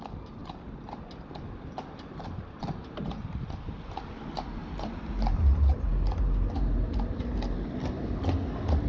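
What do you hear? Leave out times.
Road bike rolling along a paved path, heard through a handlebar-mounted camera.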